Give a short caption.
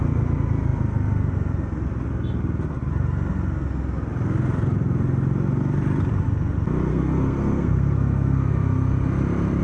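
Bajaj Dominar 400's single-cylinder engine running under way, heard from the rider's seat, its pitch rising and falling with throttle and gear changes.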